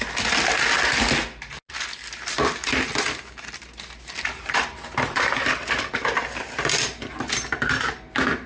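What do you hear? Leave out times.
Hands handling packaging: books and papers slid aside, a paper mailer and padded envelopes rustling and crinkling as they are opened, and small plastic bags of parts crackling and being set down with light knocks, in irregular bursts.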